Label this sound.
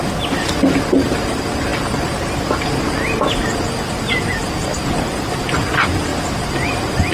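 outdoor ambience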